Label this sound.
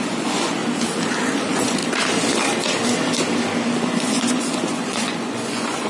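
fidget toy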